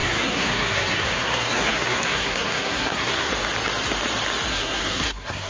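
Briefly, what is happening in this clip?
Heavy monsoon rain falling, a dense steady hiss with irregular low rumbling underneath.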